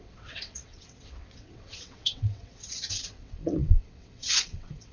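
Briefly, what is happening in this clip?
Kitchen scissors snipping green onions, a string of irregular, crisp snips with a few soft thumps, as the cut pieces fall onto a basin of seasoned kimchi.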